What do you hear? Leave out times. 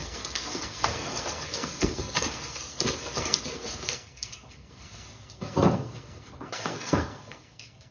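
A large cardboard shipping carton being handled and cut open: scraping, rustling and creaking of cardboard.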